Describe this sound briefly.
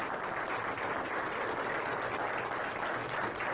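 Audience applauding steadily: a roomful of people clapping after an award presentation.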